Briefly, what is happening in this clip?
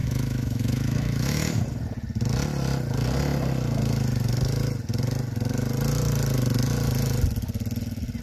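Yamaha dual-sport motorcycle engine running on a rough dirt trail, its note rising and falling with the throttle.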